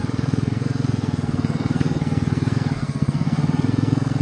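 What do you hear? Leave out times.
Four-wheeler ATV engine running at a steady pace as the quad rides toward the camera, slowly getting louder.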